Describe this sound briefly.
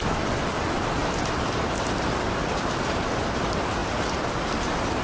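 Steady rain falling, with many small drop ticks scattered through an even hiss.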